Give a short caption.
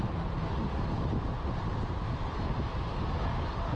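Steady wind rushing over the microphone of a handlebar-mounted camera on a bicycle riding at speed, a constant buffeting rumble with no breaks.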